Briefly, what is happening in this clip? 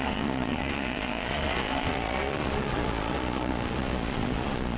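Mod Lite dirt-track race car's engine heard from inside the cockpit, at racing speed.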